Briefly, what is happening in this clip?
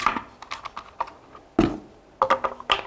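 Sharp clicks and light metallic clacks from a Browning X-Bolt rifle's action being worked by hand, a function check after fitting a Timney trigger.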